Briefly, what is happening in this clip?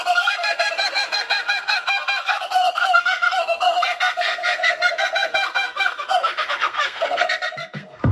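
Laughing kookaburras giving their laughing call.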